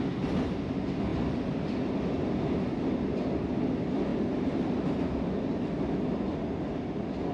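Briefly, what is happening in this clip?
A moving Oka 81-760/761 Moscow metro train heard from inside the passenger car: a loud, steady running rumble of wheels on rail and traction gear.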